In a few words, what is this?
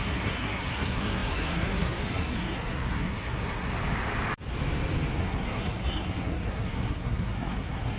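traffic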